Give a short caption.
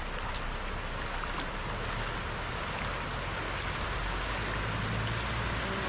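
Shallow river water rushing steadily over the edge of a low concrete road ford.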